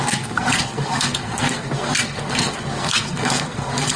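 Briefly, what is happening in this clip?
Whirlpool WLA8444 belt-drive top-load washer agitating a medium load: a steady motor hum, with water swishing and splashing in a quick, regular rhythm at each agitator stroke.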